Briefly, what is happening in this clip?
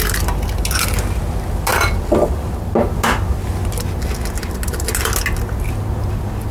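Two whole eggs being cracked and their shells broken open over a food processor bowl: faint, scattered taps and cracks at irregular intervals.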